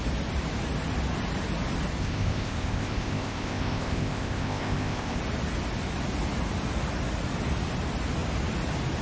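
Waterfall: a steady rush of falling water, heaviest at the low end.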